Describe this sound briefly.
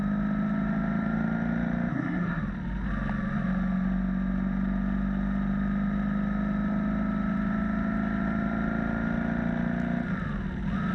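BMW R1200 boxer-twin motorcycle engine heard while riding, its pitch rising and falling with the throttle.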